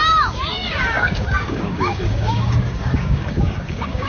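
Children's voices shouting and chattering, with a couple of high-pitched rising-and-falling shouts in the first second, then scattered talk.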